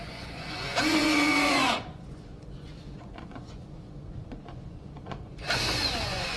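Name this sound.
cordless drill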